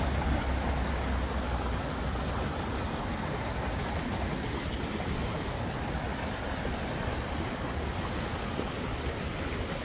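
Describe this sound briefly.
Steady rushing of water: a small stream running over rocks and water spilling off a wooden waterwheel.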